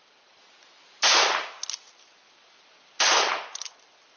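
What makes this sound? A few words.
revolver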